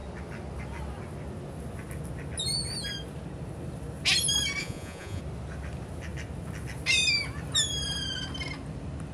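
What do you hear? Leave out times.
Birds calling.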